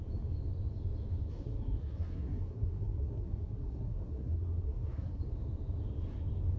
Solnechnaya Ulitsa, Novoaleksandrovo, Moskovskaya oblast, Russia - Birds and planes near Klyazma river
Recorded at Health complex Klyazma during days of the iУчитель contest.
28 April, 06:20